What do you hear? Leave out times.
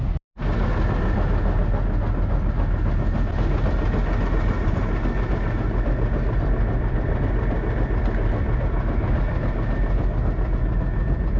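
Fishing boat's crane machinery and engine running steadily with a low rumble.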